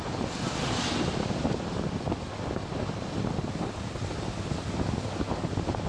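Heavy wind buffeting on the microphone of a riding motorcycle, over the bike's steady low engine and road rumble. About half a second in, a brief rising hiss as an oncoming coach passes.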